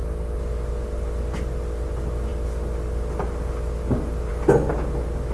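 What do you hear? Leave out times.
A few light knocks and clicks of objects being handled.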